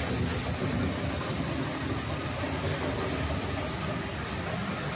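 Tri-ang Hornby OO-gauge Britannia locomotive with a tender-drive motor running with a long train of ferry wagons: a steady motor hum under the clatter of the wheels on the track.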